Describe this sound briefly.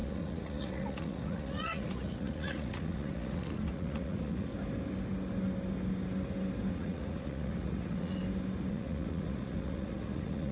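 Airliner jet engines running at low taxi power, heard inside the cabin: a steady rumble with an even, unchanging hum over it.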